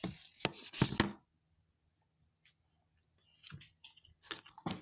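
Clicks, taps and rustling of a phone being handled close to its microphone. They come in two bunches, the first about a second and a half long, then a silent stretch of about two seconds before they start again.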